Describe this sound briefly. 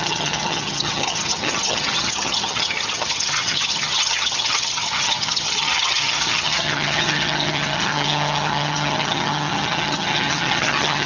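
Running water pouring from a tap into a plastic basin while hands slosh and rub freshwater moss in a colander.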